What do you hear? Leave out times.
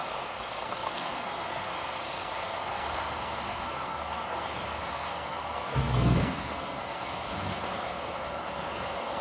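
Steady mechanical hum with a hiss over it.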